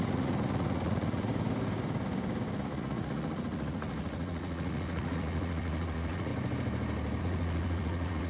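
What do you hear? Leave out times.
Cummins ISC inline-six diesel of a 1999 NovaBus RTS transit bus, heard from on board.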